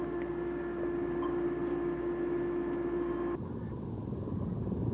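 Steady machinery hum of a submarine's interior, with one constant mid-pitched tone and fainter higher tones. About three and a half seconds in, it cuts abruptly to a low, rushing underwater rumble.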